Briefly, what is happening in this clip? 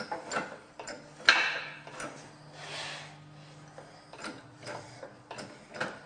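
Hand-pumped hydraulic shop press working the old shaft out of a tractor steering bell crank.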